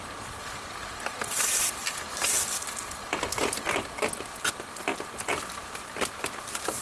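Hands working plastic poly tubing onto a fitting: irregular clicks, creaks and rustles of the tubing and its tape-wrapped end, with a couple of brief hisses near the start.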